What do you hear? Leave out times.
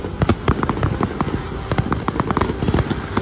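Fireworks display with shells and low-level effects going off in rapid succession: a near-continuous string of bangs and crackles with no break.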